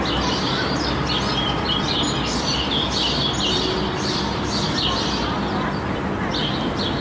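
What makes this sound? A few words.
bird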